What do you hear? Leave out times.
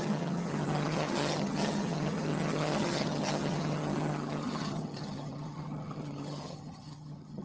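A loud engine running at a steady speed.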